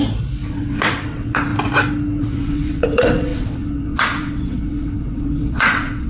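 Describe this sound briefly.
A kitchen knife cutting a peeled kiwi into pieces on a plastic cutting board: about ten sharp taps of the blade on the board at uneven intervals.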